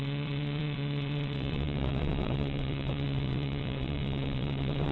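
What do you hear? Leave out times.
A drone's motors and propellers humming steadily, heard from a camera mounted on the drone.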